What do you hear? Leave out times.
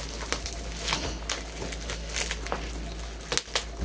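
Plastic bubble wrap crinkling and rustling as it is pulled off a box by hand, with many irregular sharp crackles.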